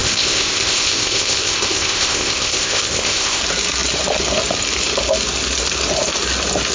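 Food cooking on the stove: a faint, steady sizzle from the pan of artichoke sauce over a low steady hum, with a few small clicks about halfway through.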